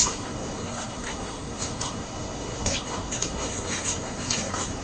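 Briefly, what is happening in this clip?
A person chewing and eating raw mullet sashimi, with many small, irregular mouth clicks and chopstick taps over a steady low hum.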